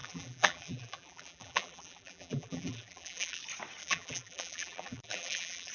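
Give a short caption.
Soapy water sloshing and splashing in a bowl as wet socks are rubbed and squeezed by hand, in irregular bursts.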